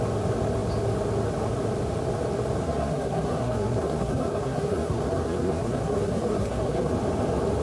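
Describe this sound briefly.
Steady engine drone.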